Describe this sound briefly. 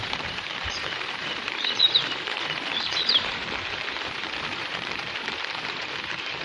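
Steady hiss of falling rain.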